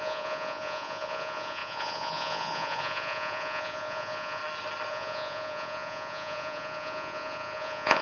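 Handheld battery milk frother whirring steadily as its spinning whisk froths instant coffee in a glass, the coffee starting to turn to foam. Just past seven and a half seconds in comes a brief sharp knock, twice in quick succession.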